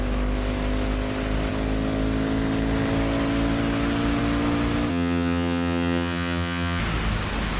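Ducati engine of a classic racing sidecar outfit, heard from on board at full throttle: the engine note climbs steadily in pitch for about six and a half seconds, then breaks off and changes, with a steady rush of wind and road noise underneath.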